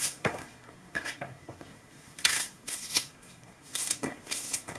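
Pieces of raw onion dropped and pushed by hand into a clear plastic food-processor bowl: irregular light knocks and papery rustles of onion skin against plastic. The chopper's motor is not running.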